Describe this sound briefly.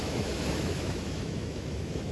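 Small Gulf of Mexico surf breaking and washing up on a sandy beach in a steady wash.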